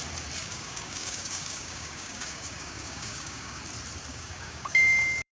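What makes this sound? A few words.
ambient noise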